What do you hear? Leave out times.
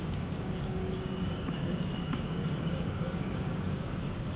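Steady low hum of outdoor court ambience.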